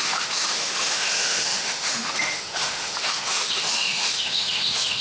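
Forest ambience with short high-pitched chirps and scattered clicks, the chirps coming in small stepped runs in the second half.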